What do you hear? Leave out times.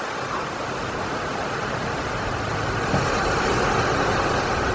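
Wind buffeting the microphone on a ship's open deck, over a steady rush of sea and ship noise, with a couple of brief low thumps.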